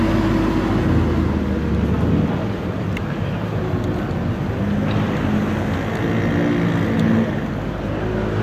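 Spyker C8 Aileron's naturally aspirated 4.2-litre Audi V8 idling steadily through its centre exhaust for about three seconds, then a Spyker C8 Aileron V8 pulling away at low speed in street traffic, its engine note rising and falling.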